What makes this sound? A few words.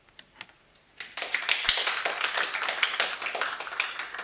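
applause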